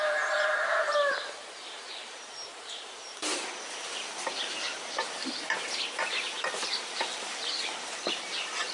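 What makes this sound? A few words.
rooster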